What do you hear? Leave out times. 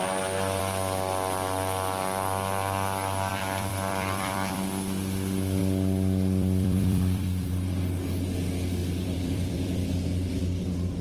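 Cessna Grand Caravan's single Pratt & Whitney PT6A turboprop running: a steady high turbine whine over the propeller's even, many-toned hum, its pitch shifting as the power changes.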